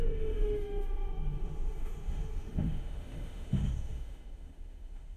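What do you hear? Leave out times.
Sagami Railway 8000 series electric train's inverter motor whine falling in pitch as the train slows, over a low running rumble.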